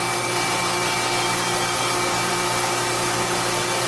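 Mori Seiki NT3200 multi-tasking CNC turning center running with its chuck spindle turning. It gives a steady machine hum: several constant tones over an even hiss, at an unchanging level.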